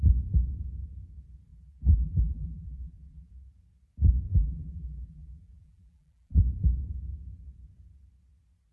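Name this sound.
heartbeat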